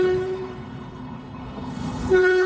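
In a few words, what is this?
train horn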